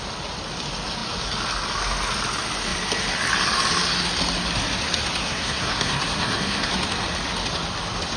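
Vintage Märklin H0 model train running on metal M-track, its wheels rumbling and its motor whirring. The sound swells as the train passes close by about three and a half seconds in, then eases as it runs away.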